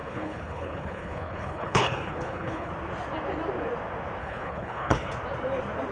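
A football being kicked twice, a sharp thud about one and a half seconds in and another about four and a half seconds in, the first the louder, over faint voices of players on the pitch.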